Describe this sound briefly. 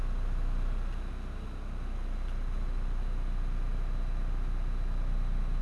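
Heuliez GX 127 city bus's engine idling steadily while the bus stands still, the sound heavy at the low end with a faint steady high whine above it.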